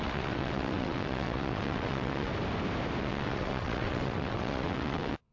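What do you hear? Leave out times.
Loud, steady wind rush over the camera on a 2021 Honda CRF450RL riding a gravel road.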